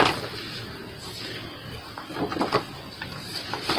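Paper pages of a handmade ring-bound book being turned by hand: a swish of paper right at the start, then softer rustles of the pages being handled about halfway through and again near the end.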